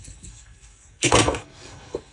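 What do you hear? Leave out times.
Spice shakers shaken over a raw steak and handled on a kitchen bench: a series of about eight separate short rattles and knocks.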